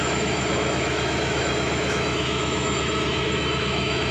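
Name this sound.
diesel locomotive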